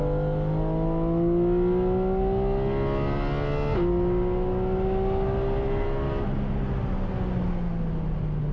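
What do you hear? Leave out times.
Porsche 718 GT4 RS's 4.0-litre naturally aspirated flat-six, heard from inside the car.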